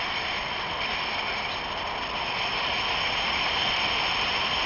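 Steady wind noise from the airflow over a GoPro camera in flight under a tandem paraglider: an even rush with no breaks.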